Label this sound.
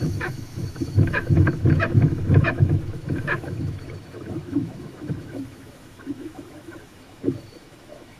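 kayak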